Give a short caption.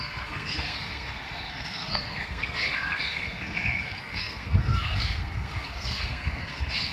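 Many birds chirping and calling over a steady outdoor hiss.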